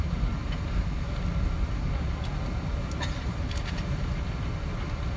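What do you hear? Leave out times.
Steady cabin noise of a Boeing 777-200ER taxiing: the engines humming at low thrust over a deep rumble from the rolling landing gear, with a few faint ticks.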